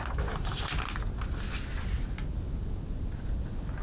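Sheets of notebook paper being moved and set in place on a desk: light rustling with scattered clicks and a sharp click about a second in, over a steady low background hum.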